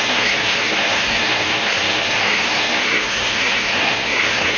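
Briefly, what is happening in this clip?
Steady rain falling on a wet concrete yard and its puddles, an even hiss that holds at the same strength throughout.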